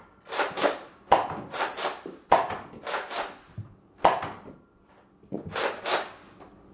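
Nerf Rival Hades, a spring-powered pump-action foam-ball blaster, being primed and fired shot after shot: groups of sharp plastic clacks about every second, with a short pause about halfway through.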